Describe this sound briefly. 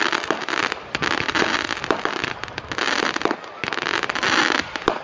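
Fireworks going off.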